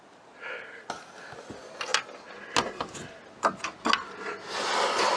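A rigid solar panel knocking several times against the trailer's aluminum roof as it is set down, followed from about five seconds in by a longer rushing scrape as it is slid across the roof.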